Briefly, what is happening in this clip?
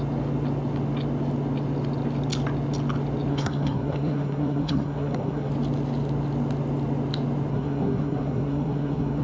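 A person chewing mouthfuls of lamb and rice kabsa eaten by hand, with scattered small sharp clicks and smacks. A steady low hum runs underneath.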